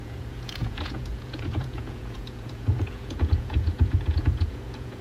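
Typing on a keyboard: scattered key clicks that thicken into a quick, louder run about three seconds in.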